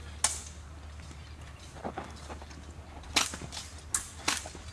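Sword blades clashing in a fencing bout: a string of sharp, separate clacks, one about half a second in, a couple around two seconds and a quicker cluster near the end.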